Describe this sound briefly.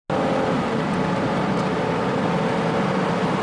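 Car engine and road noise inside the cabin while the car accelerates up to highway speed: a steady rush with a faint engine hum underneath.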